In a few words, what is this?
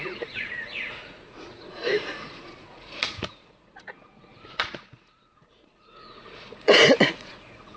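hand slap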